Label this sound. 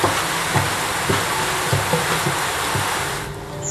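cookie handling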